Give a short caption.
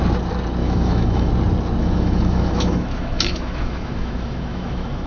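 Boat's engine and hydraulic hauler running steadily while the halibut longline is hauled in, with sharp clicks and knocks of gear scattered throughout.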